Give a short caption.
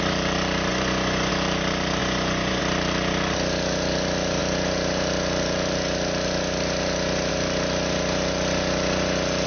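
Engine-driven water pump running steadily, draining the lake.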